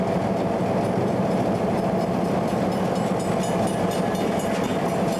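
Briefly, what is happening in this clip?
EMD SW1500 switcher locomotive's 12-cylinder diesel engine running steadily, heard close up, with a steady whine over the engine sound.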